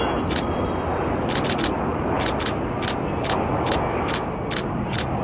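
Steady rushing of the Stratolaunch carrier aircraft's six turbofan jet engines as it flies low past, overlaid by sharp camera shutter clicks, about two a second and sometimes in quick runs.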